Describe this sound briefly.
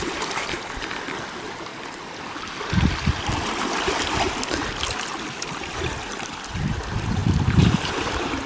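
Sea water washing and trickling among shoreline rocks and rock pools, a steady hiss.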